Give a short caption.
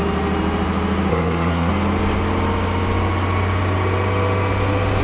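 Leyland 0.510 8.2-litre turbodiesel engine of a Leyland National Mk1 single-deck bus, heard from on board while driving.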